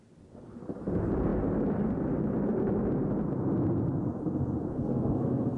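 Thunder: a rumble that swells up about a second in and then rolls on, loud and deep, without letting up.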